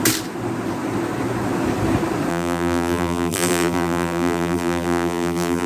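A steady low rumbling hum, with three sharp clicks spaced a few seconds apart as a plastic wireless keyboard is handled and checked for its battery.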